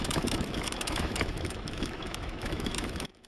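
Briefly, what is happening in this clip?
Riding noise from a Gen3 Flex hybrid e-bike on a sandy dirt trail: a steady rushing noise from the tyres with many small knocks and rattles from the bike over the rough ground.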